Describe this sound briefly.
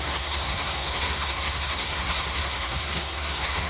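A drain-cleaning machine runs steadily while its hose-fed resurfacing tool scours the rust scale inside a rust-caked 4-inch cast iron drain pipe. A constant hiss of spray blows out the pipe's far end.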